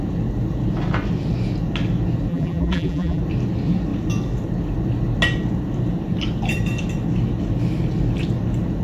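A person eating noodles and fish: wet chewing and mouth smacks with scattered small clicks, and one sharper clink about five and a half seconds in, over a steady low room hum.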